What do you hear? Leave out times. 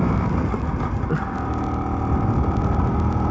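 Bajaj Chetak scooter's two-stroke single-cylinder engine running steadily under way, with the same sound as an auto-rickshaw.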